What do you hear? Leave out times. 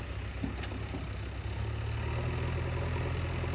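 Diesel engine of a JCB backhoe loader running at work.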